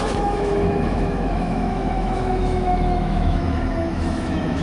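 Tram running along its track, heard from inside the car: a steady rumble of wheels on rails with a faint whine that slowly falls in pitch, and a couple of light clicks near the start and the end.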